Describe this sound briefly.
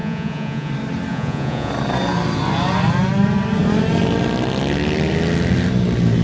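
Racing scooters' small engines running at high revs through a hairpin.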